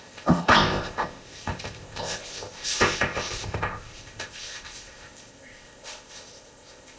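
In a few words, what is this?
impact wrench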